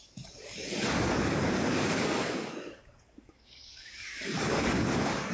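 Sea waves breaking and washing up a pebble shore, twice: each surge of surf swells up and then fades away.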